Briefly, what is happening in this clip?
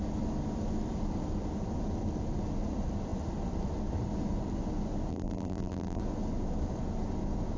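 Inside a car while driving: a steady low rumble of engine and road noise.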